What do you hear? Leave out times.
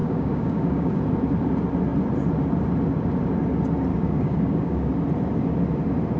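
Steady, low, even drone of aircraft cabin noise at cruising altitude: engine and airflow noise heard from inside the cabin.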